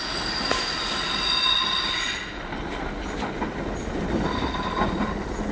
14 wird nicht mehr gebraucht